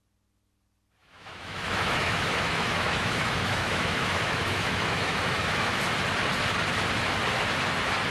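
Heavy rain fading in after a second and a half of near silence, then a steady hiss of downpour.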